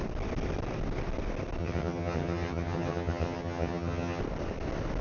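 Wind rushing over the microphone of a Hero Xpulse 200 motorcycle cruising in fifth gear at highway speed, with its single-cylinder engine running steadily underneath. The sound is a loud, even rumble and hiss with no change.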